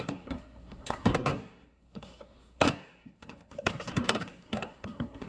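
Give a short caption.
Metal aerosol spray-paint cans clinking and knocking against each other and the plastic storage bin as a hand rummages through them. The clatters come irregularly, a few loud knocks among lighter clinks.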